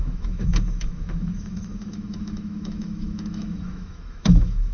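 A motor humming steadily for about two and a half seconds, then a single loud knock in the small boat about four and a half seconds in.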